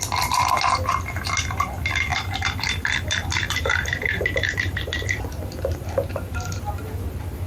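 Litchi juice poured from a jug into a glass over ice cubes: faint trickling with the ice clinking against the glass, and a tone that rises as the glass fills. The pour stops about five and a half seconds in.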